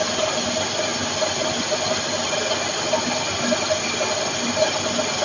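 Steady hiss of slurry water running out of a pipe into a mesh filter bag in a gold-processing plant. Under it are a constant high whine and a faint, uneven pulsing hum of machinery.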